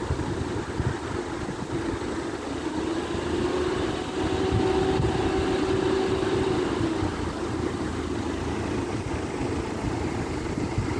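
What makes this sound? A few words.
train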